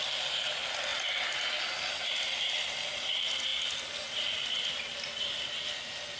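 HO-scale toy steam train running past on its plastic track: a steady mechanical rattle of motor and wheels that swells about once a second.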